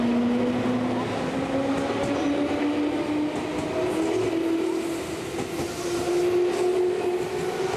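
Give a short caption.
JR West 221 series electric train pulling away from a station.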